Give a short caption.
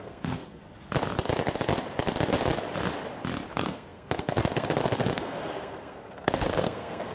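Aerial fireworks bursting in rapid, irregular volleys of sharp bangs and crackles, going on without a break.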